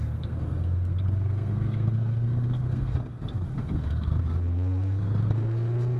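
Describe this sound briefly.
Turbocharged Ford 4.6-litre three-valve V8 accelerating hard at wide-open throttle, heard from inside the cabin.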